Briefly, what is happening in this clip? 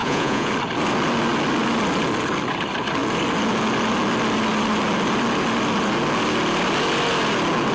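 Onboard sound of a Tamiya Wild Willy 2 RC truck's electric motor and gears whining as it drives, the pitch rising and falling with the throttle over a steady noisy rush.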